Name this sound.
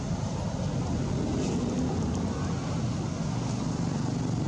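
background rumble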